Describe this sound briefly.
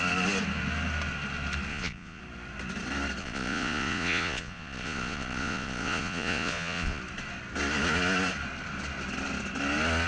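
2014 KTM 250 SX two-stroke motocross engine under way, its pitch repeatedly climbing and dropping back as the throttle is worked through the gears.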